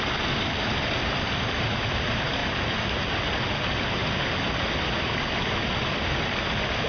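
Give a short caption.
Hot-spring water pouring vigorously into a rock-lined open-air bath.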